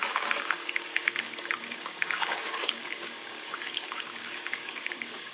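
Keurig K-Select coffee maker dispensing a thin stream of brewed coffee into a mug, a splashing trickle that tapers off and stops near the end as the brew cycle finishes. With the cupless filter pod there is little air screeching through at the end of the cycle.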